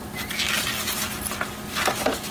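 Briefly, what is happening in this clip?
Small handling noises at a work table.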